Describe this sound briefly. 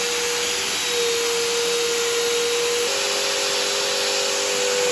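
Electric drill in a bench holder spinning a polishing wheel, its motor holding a steady whine that wavers and dips briefly as brass parts are pressed against the wheel, with the rasp of metal being buffed underneath.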